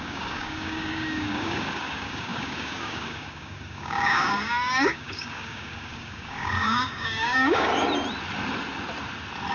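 Humpback whale calls: a low, drawn-out moan about a second in, then several rising, whooping calls with high overtones, around four seconds, between seven and eight seconds, and again near the end.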